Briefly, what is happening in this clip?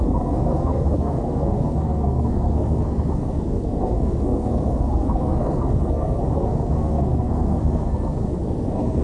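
Stream water flowing over a rocky bed, heard from underwater: a steady low rumble and gurgle with little above the low range.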